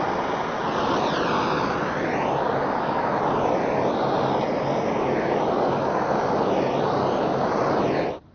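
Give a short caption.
Handheld gas torch burning with a steady hissing rush as its flame is swept over the wet epoxy resin of a carbon fiber part, heating it to draw air bubbles to the surface and pop them.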